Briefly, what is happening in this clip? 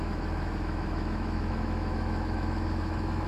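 Valtra tractor's diesel engine running steadily while its hydraulics tip a loaded trailer, with a couple of light knocks along the way.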